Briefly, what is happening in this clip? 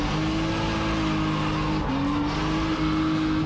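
Nissan 350Z drift car heard from inside the cockpit. The engine revs up and down over and over.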